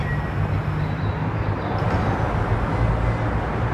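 Steady low hum and hiss of a Hokuso Railway 7500 series electric train standing at the platform.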